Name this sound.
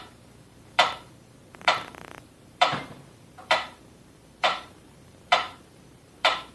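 metronome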